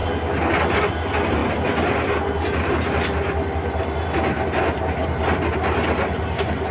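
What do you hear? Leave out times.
A 1500 HP diesel locomotive running as it rolls slowly along the track: a steady low engine drone with irregular clicks and clacks from the wheels over the rails.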